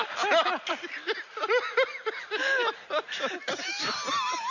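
People's voices talking and chuckling over one another in quick, broken bursts, with one voice drawn out in a wavering tone near the end.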